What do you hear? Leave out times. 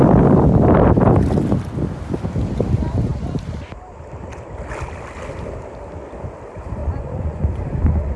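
Seawater washing in the shallows with wind on the microphone.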